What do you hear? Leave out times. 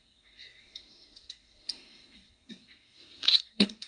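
Hand ratchet with a socket extension clicking in irregular short runs as bolts are run down on an aluminium engine adapter plate.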